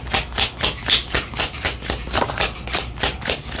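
A tarot deck being shuffled overhand, packets of cards flicked from one hand onto the other in a steady patter of about four soft clicks a second.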